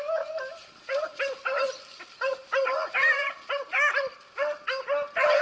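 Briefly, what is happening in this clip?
Pack of beagles baying while running a rabbit.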